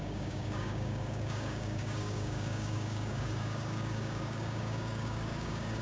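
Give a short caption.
ECHO Bear Cat SC3306 chipper shredder's gas engine running steadily at speed while limbs are fed into it, with bursts of crunching and cracking as the branches are chipped.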